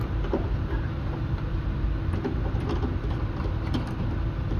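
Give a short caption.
Scattered light metallic clicks and taps as a ruffler foot attachment is handled and fitted around a sewing machine's needle clamp screw, over a steady low hum.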